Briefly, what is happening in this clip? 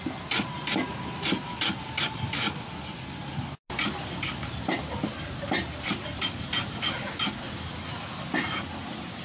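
Cleaver chopping lemongrass stalks on a thick round wooden chopping block.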